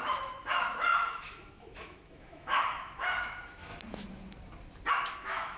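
A dog barking repeatedly, the barks coming in pairs about two seconds apart.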